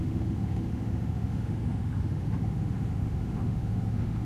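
An engine idling: a steady low rumble and hum.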